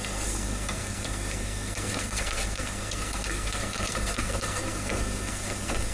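Light, irregular clicks and ticks, several a second, from wires and clip leads being handled and connected, over a steady low electrical hum.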